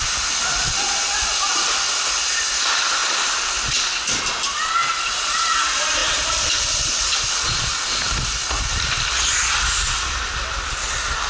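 Ice hockey game in an indoor rink: a steady hissing wash of skates on the ice and arena noise, with scattered knocks of sticks and puck and faint shouts. Heavier low thumps and rumbling come in the second half.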